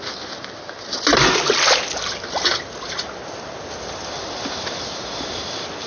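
Water splashing and sloshing as it is drawn up from a stone well on a rope: one sudden loud splash a little under one and a half seconds in, then a few smaller splashes and drips over the next second or two.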